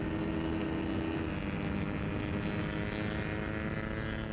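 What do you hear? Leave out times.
Engine of a race-built Yamaha Mio scooter with a 230cc four-valve engine, heard from the bike itself at full throttle on track, its revs rising and falling through corners.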